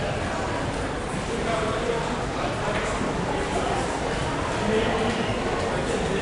Soundscapes > Urban
AMBPubl Mall GILLE DARMSTADT Rode BFormat 8.31 4-48-24
Ambisonics Field Recording converted to B-Format. Information about Microphone and Recording Location in the title.
3D, ambisonics, ambience, spatial